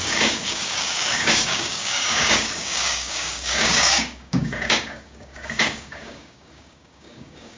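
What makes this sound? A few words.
steam iron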